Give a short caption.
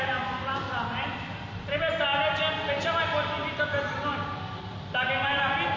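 Speech: a man talking, with the echo of a large hall.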